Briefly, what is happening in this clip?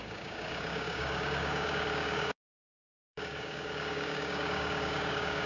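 Self-loading concrete mixer truck's diesel engine running steadily while its hydraulic loading bucket arm rises.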